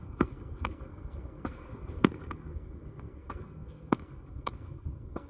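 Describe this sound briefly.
A ball being hit repeatedly against a wall in a steady rally.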